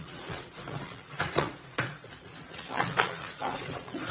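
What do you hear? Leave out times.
A dog biting, pawing and tugging at a cardboard box. The box knocks and scrapes, giving many short irregular knocks and rustles throughout.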